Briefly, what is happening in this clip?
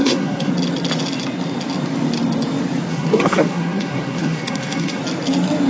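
Small clicks and rustles of a clear plastic protective film being handled and pressed onto a 1:18 diecast model car, over a steady low hum.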